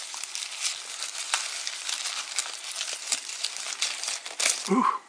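Crinkling and crackling of a LiPo pouch cell's thin plastic separator film and coated electrode sheets being pulled apart by hand, a dense run of small crackles that stops shortly before the end.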